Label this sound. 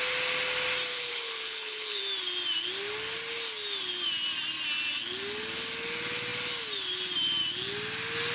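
angle grinder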